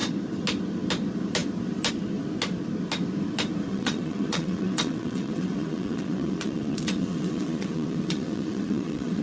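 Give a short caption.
Hand hammer blows on a red-hot billet of chainsaw chain on an anvil, being forge-welded into damascus steel.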